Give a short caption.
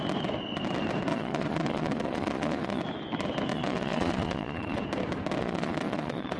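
A fireworks display: a dense, continuous crackle and popping of many shells and fountains firing at once.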